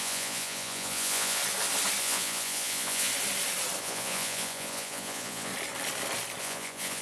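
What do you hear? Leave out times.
Dyson Ball upright vacuum running and sucking up a crunchy mess of small hard colourful pieces, the bits crackling and rattling up through the cleaner head. The sound swells and dips as the head is pushed back and forth.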